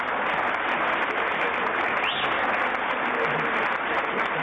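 Studio audience applauding steadily after a joke, a dense, even clatter of clapping that holds at one level throughout.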